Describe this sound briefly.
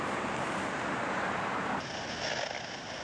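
Road traffic.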